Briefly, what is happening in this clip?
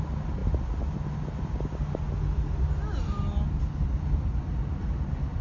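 Car cabin noise while driving, a steady low rumble of road and engine.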